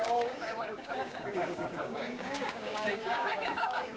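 Several people talking at once: overlapping, indistinct conversation with no single clear voice.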